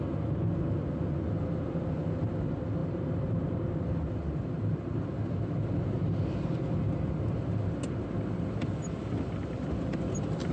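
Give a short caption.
Car driving on a wet road in the rain, heard from inside the cabin: a steady rumble of engine and tyres.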